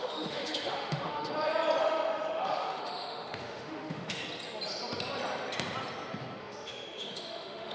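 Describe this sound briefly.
Live basketball court sound in a reverberant gym hall: the ball bouncing on the hardwood floor in a run of sharp knocks, mixed with voices from players and spectators.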